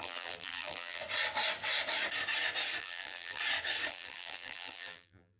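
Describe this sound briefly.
Hand file cutting the bevel of a steel knife blade held in a filing jig: quick, regular rasping strokes.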